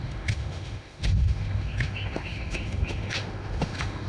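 Footsteps climbing concrete stairs, flip-flops slapping at irregular intervals, with a bird chirping a quick run of notes a little past two seconds in.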